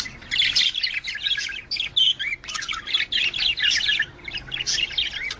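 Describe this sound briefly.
Several budgerigars chattering: quick warbles, chirps and squawks in runs with short lulls. This is the courtship and breeding chatter of budgies.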